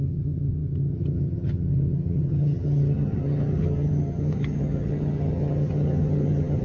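Cummins diesel pickup engine heard from inside the cab while driving and accelerating, its pitch shifting up and down, with a thin high whine rising slowly through the second half.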